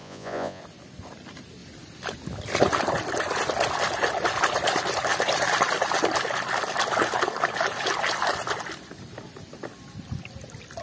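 A hand swishing and scrubbing a toy in a basin of water: water sloshing and splashing, starting about two seconds in and lasting about six seconds. Then fainter water dripping and trickling back into the basin as the toy is lifted out.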